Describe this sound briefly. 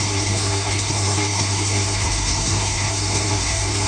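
Handmade coil-winding machine running steadily with a constant hum as it winds enamelled copper wire onto a Tesla coil former.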